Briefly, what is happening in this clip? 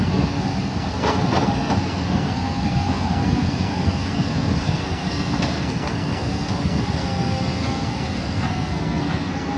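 Caterpillar 320D hydraulic excavator's diesel engine running steadily under load while it digs, with short whining tones coming and going and an occasional knock.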